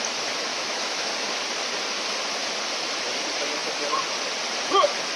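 Shallow rocky stream rushing over and around stones, a steady hiss of water. A brief shout cuts through about five seconds in.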